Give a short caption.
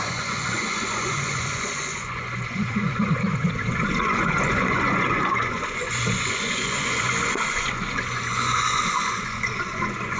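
Scuba regulator breathing underwater.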